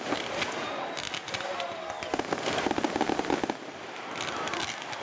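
Aerial fireworks crackling: four dense clusters of rapid sharp pops, each lasting about half a second to a second and a half.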